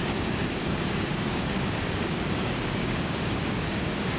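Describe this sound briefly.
The Narva Falls, a wide low waterfall on the Narva River in heavy flow: water pouring over the ledge and churning below in a loud, steady, deep rush with no let-up.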